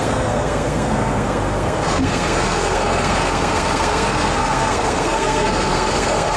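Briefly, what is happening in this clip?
A heavy truck's diesel engine runs steadily as the truck moves on timber planking. The sound changes abruptly a few times.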